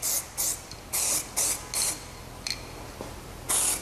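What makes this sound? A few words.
spray paint can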